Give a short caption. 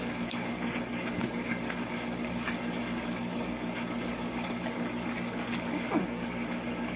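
Aquarium filter or pump humming steadily, with faint water noise, and a few sharp clicks scattered through.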